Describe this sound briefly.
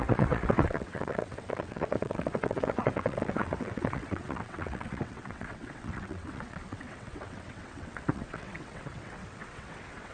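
Several horses galloping over dirt.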